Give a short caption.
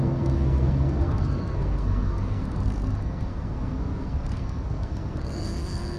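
Road traffic noise.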